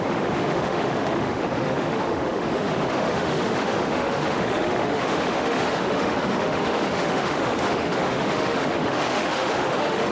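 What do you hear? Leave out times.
Steady wind rush on the microphone of a moving motorcycle, with engine and road noise underneath.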